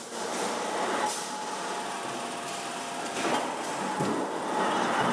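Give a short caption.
Factory-floor din: many irregular, hammer-like metal bangs and clanks over a steady machinery noise in a metal-parts workshop.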